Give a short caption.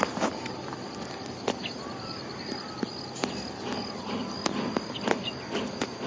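Lake water splashing and sloshing in short irregular bursts with small clicks as a wading angler moves and handles a keep net, over a steady high insect trill.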